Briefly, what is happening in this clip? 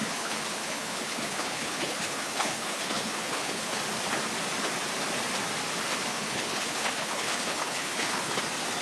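Heavy rain pouring down steadily in an even, unbroken wash of noise.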